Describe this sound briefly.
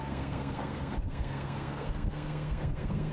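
A small river boat's motor running steadily under way, over a constant hiss of water and wind.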